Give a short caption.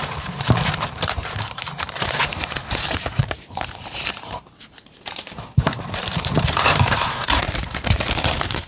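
Clear plastic sleeves of stickers and paper goods crinkling and rustling as hands handle them and the cardboard box, in irregular spells with brief pauses. A few soft knocks and low thuds come as items are set down.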